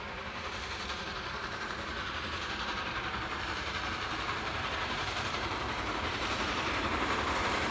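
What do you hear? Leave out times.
Steam locomotive hauling a train of coaches past, working hard.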